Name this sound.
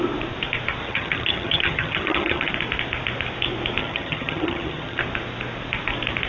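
remote control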